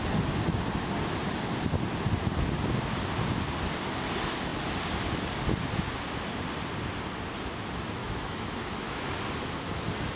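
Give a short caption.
Heavy storm waves breaking against a harbour breakwater: a loud, continuous rush of surf and spray, with wind buffeting the microphone.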